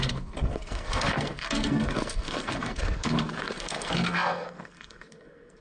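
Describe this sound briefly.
Hydraulic floor jack pushing a chained-down steel door piece up against a wooden block to bend the warp out of it.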